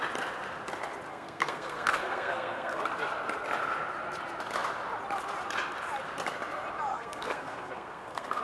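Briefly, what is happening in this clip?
Pickleball paddles hitting plastic balls on many courts at once: sharp, irregular pops that echo under a large air-supported dome. A steady murmur of many players' voices runs underneath.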